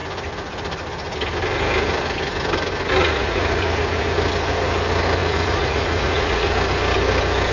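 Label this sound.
excavator engine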